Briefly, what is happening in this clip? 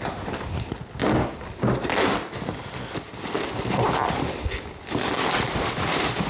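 Plastic bubble wrap crinkling and rustling in irregular bursts as it is handled and pulled off a packed part.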